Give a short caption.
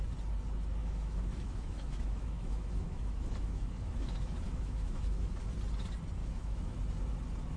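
Semi truck engine and road noise heard from inside the cab while driving, a steady low rumble.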